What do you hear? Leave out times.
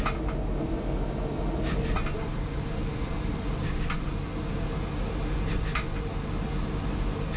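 Swiss-type CNC lathe running: a steady machine hum and coolant spray as the tools cut a spinning copper-alloy bar, with a few sharp clicks now and then.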